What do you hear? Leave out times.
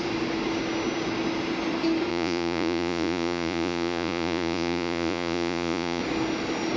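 Cabin noise of a Boeing 737-800 heard from a window seat over the engine on approach: a steady rush of air and the CFM56-7B turbofan's drone, with a steady low hum and a faint high whine over it.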